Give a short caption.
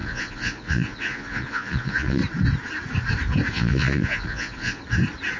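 A large flock of domestic ducks quacking all at once in a dense, continuous chorus, with irregular low thumps mixed in.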